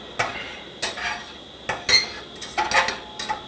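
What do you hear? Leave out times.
Metal spoon stirring chicken stock in a stainless steel saucepan, clinking and scraping against the sides and bottom of the pan in about a dozen short, irregular knocks.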